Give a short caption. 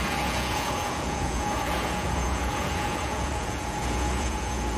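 A bank of electric fans blowing and the motor-driven test rotors spinning at about 3600 rpm. The sound is a steady whir and rush of air with a constant high-pitched hum over it.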